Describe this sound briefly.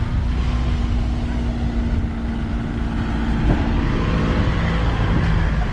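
Wind buffeting the microphone outdoors.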